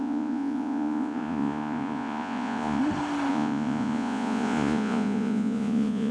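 Ferrari 296 GTS's twin-turbo V6 running hard on the move, a steady high engine note over wind and road noise with the roof down. The note breaks briefly three times and its pitch shifts, sinking gradually in the middle.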